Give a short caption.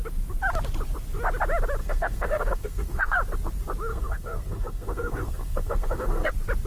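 A flock of sandgrouse calling.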